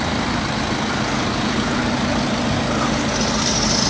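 BMW X5's two-litre twin-turbo engine idling, a steady low hum with one constant tone.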